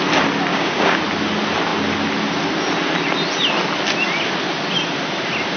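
Roadside outdoor ambience: a steady rushing hiss with a low vehicle engine hum that fades out about one and a half seconds in, a few faint bird chirps near the middle, and a couple of soft footsteps on dry ground early on.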